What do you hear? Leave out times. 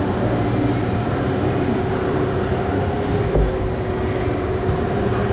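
A steady mechanical drone with a constant hum and a low rumble underneath, from machinery running in an indoor arena.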